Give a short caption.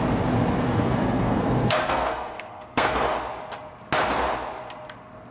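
A steady rushing hum.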